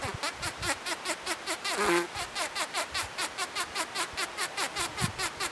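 Bombus rubicundus bumblebee giving a short wing buzz about one and a half seconds in, over a steady background of rapid pulsing chirps, about five a second.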